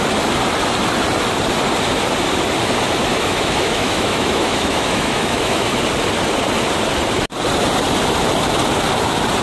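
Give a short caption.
A small rocky creek in flood, its muddy water rushing and splashing over boulders and little drops in a steady roar of water, swollen after a night of heavy rain.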